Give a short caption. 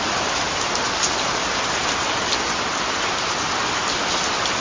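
Pouring rain: a steady even hiss dotted with scattered sharp ticks of drops.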